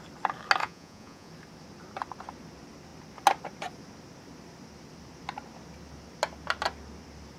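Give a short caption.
Light plastic clicks and taps as the pieces of a miniature toy kitchen are handled: a small cabinet door and a plastic toy pot knocking against the plastic set. The taps are irregular, about a dozen.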